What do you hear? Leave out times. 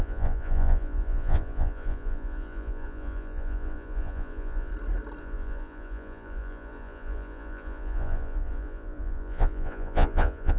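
Wind rumble on a bicycle-mounted camera's microphone while riding.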